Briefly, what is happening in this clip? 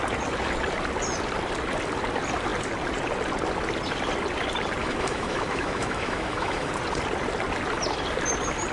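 Steady rushing of a mountain river, with occasional sharp crackles and pops from a campfire and brief high bird chirps.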